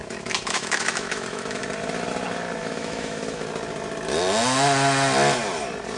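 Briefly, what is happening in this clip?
Two-stroke chainsaw cutting limbs up in a cottonwood tree.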